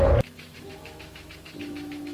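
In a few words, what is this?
bird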